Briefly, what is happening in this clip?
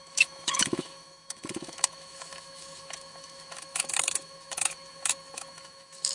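Scattered light clicks and knocks with a few short bursts of rustling as banana leaves are handled and laid on a cutting board, over a faint steady hum.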